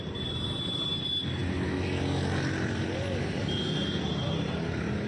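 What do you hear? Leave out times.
Steady engine and road noise of a vehicle moving along a city street, with two spells of a high steady tone along the way.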